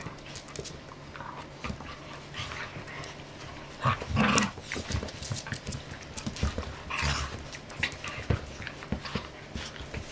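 Jack Russell terrier puppies and a Staffordshire bull terrier play-fighting: scuffling and snuffling with short play growls, and two louder outbursts about four and seven seconds in.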